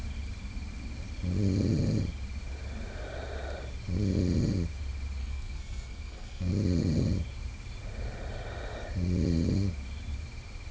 Recorded with a Marantz PMD661 and a pair of DPA 4060s.